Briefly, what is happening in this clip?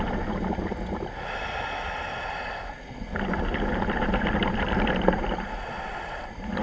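Diver breathing through surface-supplied diving gear, heard over the dive radio.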